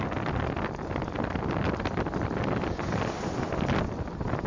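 Wind rushing over the microphone of a racing cyclist's camera at speed, with road noise and frequent small knocks and rattles. There is a louder gust about three and a half seconds in.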